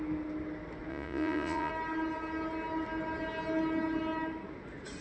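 EMU local train sounding its horn: one long steady note that grows louder about a second in and holds for about four seconds, over the rumble of the coaches rolling past. A short hiss near the end.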